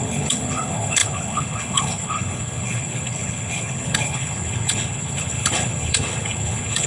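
Mouth sounds of eating ripe mango by hand: sharp, wet lip smacks and sucking on the juicy flesh, coming irregularly about once a second.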